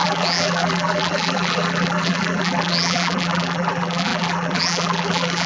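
Outdoor ambience: a steady low hum and hiss, with a bird giving three short rising chirps about two seconds apart.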